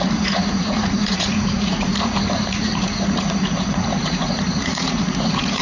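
Young monkeys biting and chewing raw green bean pods: a few faint, scattered crisp snaps and crunches over a steady background hum.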